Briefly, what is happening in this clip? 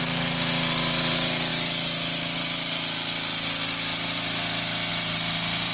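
A 3.5 hp lawnmower engine driving a permanent-magnet alternator, running at a steady speed.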